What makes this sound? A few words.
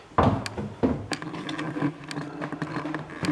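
footsteps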